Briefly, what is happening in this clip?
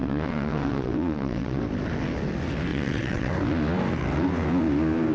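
Dirt bike engine at race revs, heard close up from the rider's own bike: a continuous loud drone whose pitch keeps rising and falling as the throttle opens and closes through the corners and jumps.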